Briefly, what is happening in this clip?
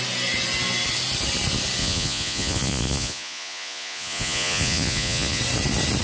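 Angle grinder with a cut-off disc cutting through a metal cable tray, a loud steady grinding hiss over the motor's hum, while notches are cut so the tray can be bent to 90 degrees.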